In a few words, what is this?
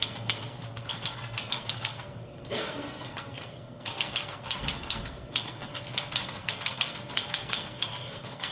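keyboard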